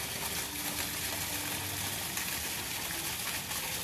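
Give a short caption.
Small garden fountain splashing: a steady, continuous rush of falling water.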